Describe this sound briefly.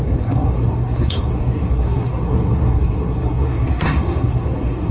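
Eggs being cracked against a mixing bowl: a few sharp taps.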